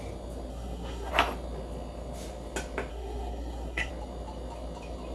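A few small clicks and knocks of glass and metal as a bottle of clear crème de menthe and a jigger are handled, the loudest about a second in. Then a faint pour of the liqueur from the bottle into the jigger.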